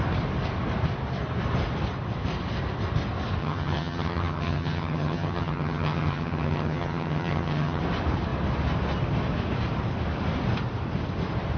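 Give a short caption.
A freight train of railway tank cars rolling past close by: a steady rumble of wheels on rail, with the clickety-clack of the wheels over the rail joints.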